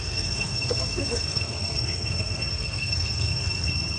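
Steady high-pitched insect drone holding a single unchanging pitch, over a constant low rumble, with a few faint brief wavering sounds in the first second and a half.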